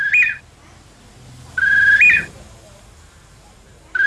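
Bird calling twice: each call a clear, level whistled note that jumps abruptly higher at its end, the two calls alike and about two seconds apart.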